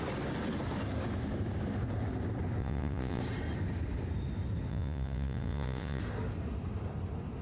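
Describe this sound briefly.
Intermodal freight train rolling past close by, double-stack container well cars and trailer-carrying flatcars: a loud, steady rumble of steel wheels on the rails.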